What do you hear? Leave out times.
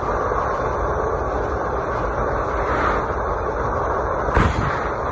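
Freight train rolling past with a steady rumble of wheels on rail.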